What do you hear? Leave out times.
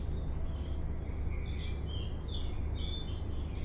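Small birds chirping repeatedly, short high calls scattered throughout, over a steady low hum.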